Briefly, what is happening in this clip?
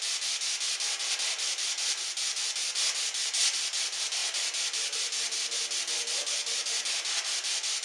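Spirit box (P-SB7) sweeping through radio stations over an external speaker: a steady, loud, rapidly chopped static hiss.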